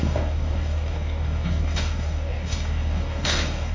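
Box delivery truck's engine idling steadily, with a few short knocks and rattles from a loaded pallet jack being pulled off the liftgate.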